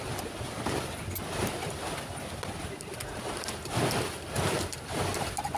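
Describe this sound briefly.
Screwdriver turning out the float-bowl screws of a 15 hp outboard motor's carburetor: scattered metal clicks and short scrapes.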